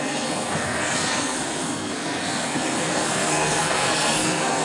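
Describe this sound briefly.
Pilatus PC-12's single Pratt & Whitney Canada PT6A turboprop taxiing at low power: a steady turbine whine over propeller noise.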